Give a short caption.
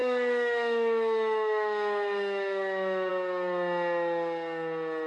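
E57 electromechanical siren on a tall mast sounding the German fire-alarm (Feueralarm) signal.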